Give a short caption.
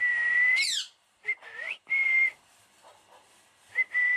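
Rose-ringed parakeets whistling in repeated bouts of short, chirpy notes around one pitch, a few of them sweeping quickly up or down, with brief pauses between the bouts.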